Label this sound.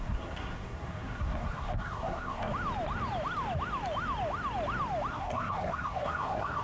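siren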